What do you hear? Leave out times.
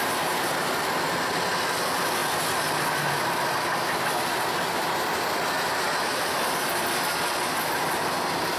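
Kansas City Southern freight cars rolling past on the rails, a steady loud rumble and clatter of wheels on track with a faint high wheel squeal.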